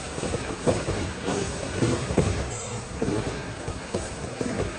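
Many pairs of youth wrestlers drilling takedowns on gym mats: a steady jumble of scuffling and thuds on the mat in a large echoing hall, with a couple of short high squeaks.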